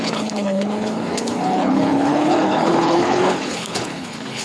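The supercharged 6.2-litre Hemi V8 of a 2015 Dodge Challenger SRT Hellcat pulls under acceleration, heard from inside the cabin. Its pitch climbs steadily, then eases off about three and a half seconds in.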